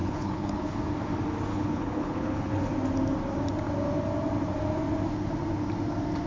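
Walkers Limited electric multiple unit train heard from inside the carriage while running at speed: a steady rumble of wheels on rail, with a whine that rises slowly in pitch through the middle.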